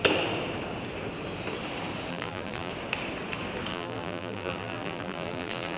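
Table tennis rally: a plastic ball clicking sharply off bats and table in a quick back-and-forth exchange, the strongest click about a third of half a second in, over a faint hall background.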